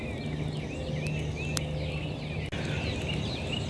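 Small birds chirping faintly in the background, many short rising-and-falling notes several a second, over a low steady hum. A single sharp click a little under two seconds in.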